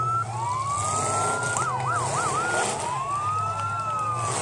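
A siren sounds a slow rising-and-falling wail, breaks into three quick yelps about two seconds in, then returns to a wail. Underneath, demolition derby car engines run with a steady low hum.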